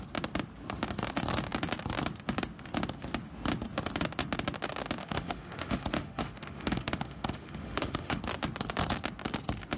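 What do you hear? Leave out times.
Aerial fireworks display.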